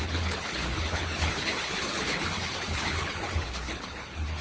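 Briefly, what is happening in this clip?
Steady rain falling, an even hiss, with wind gusting on the microphone as an uneven low rumble.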